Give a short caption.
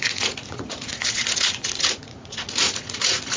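Trading-card pack wrappers crinkling and tearing as packs of 2023 Panini Certified football cards are ripped open and handled, in irregular bursts of crackling.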